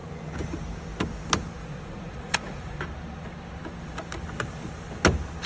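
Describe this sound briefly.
A few light clicks and knocks of plastic parts being handled against a low steady hum.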